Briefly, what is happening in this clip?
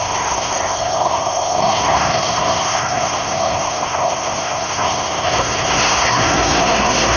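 Hose-fed cement plaster spray gun hissing steadily as wet cement is sprayed onto wire lath.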